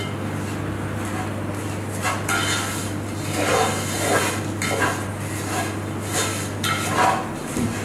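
Silicone pastry brush dabbing melted butter over galash (phyllo) sheets in a metal baking tray: a run of short, irregular swishes and light taps starting about two and a half seconds in, over a steady low hum.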